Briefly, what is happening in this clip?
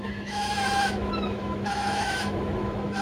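Indian ringneck parakeets giving about five short, raspy chattering calls.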